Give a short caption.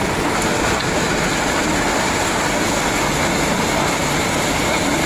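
Heavy rain pouring down: a loud, steady rushing hiss.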